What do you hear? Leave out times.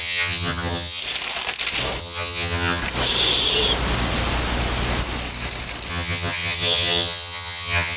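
Sheets of tracing paper crinkling and rustling as they are handled, with scissors snipping through the paper to cut out pattern pieces.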